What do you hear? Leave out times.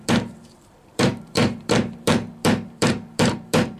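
Hammer knocking a rocker pedestal along a Rover V8 rocker shaft to drive it off, because the pedestal is tight where it was bolted down.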